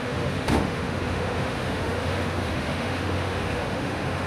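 Steady rumble of fire-truck engines running their water pumps, with a faint steady hum, and one sharp knock just under a second in.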